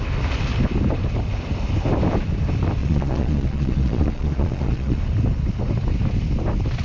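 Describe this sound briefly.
Wind buffeting an action camera's microphone over the rumble and rattle of a downhill mountain bike running over a rough trail, with short clattering knocks throughout.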